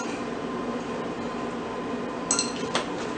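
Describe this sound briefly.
A few light clinks of a small glass bowl.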